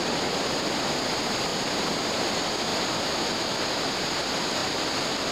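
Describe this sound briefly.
River rapids: whitewater rushing over rocks, steady and unbroken.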